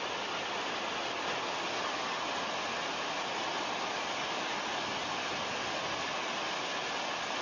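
A waterfall pouring over rock, heard as a steady, even rush of water with no change in level.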